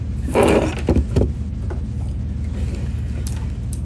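Plastic typodont dental model being handled and set down on a tabletop: a brief scrape about half a second in, then a few light knocks, then only faint small ticks.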